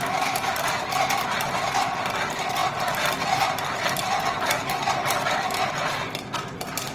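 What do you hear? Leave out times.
Coffee beans rattling in a hand-shaken aluminium Irijouzu roaster.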